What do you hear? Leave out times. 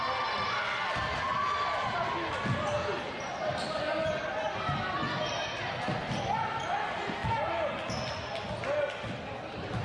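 Basketball game sounds in a large gym: a ball bouncing on the hardwood court and short high sneaker squeaks, under constant crowd and player voices.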